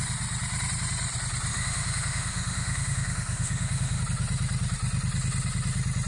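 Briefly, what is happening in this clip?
2016 Triumph Street Twin's 900cc parallel-twin engine idling steadily.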